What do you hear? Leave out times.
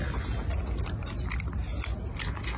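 Rhesus macaque biting and chewing fruit: a handful of sharp, separate crunches over a low steady rumble.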